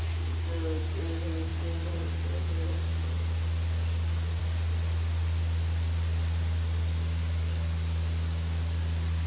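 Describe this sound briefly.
A steady low hum with a few fainter steady tones above it, unchanging throughout.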